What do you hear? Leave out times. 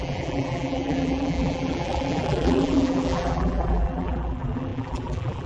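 Wind buffeting the microphone over the rumble of mountain-bike tyres on a dirt road while riding.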